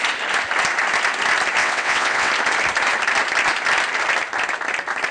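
A roomful of seated dinner guests applauding: a dense round of clapping that starts at once and dies away near the end.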